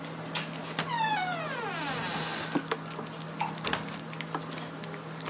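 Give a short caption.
Pomeranian puppy gnawing a chew, giving irregular sharp clicks of teeth on the chew.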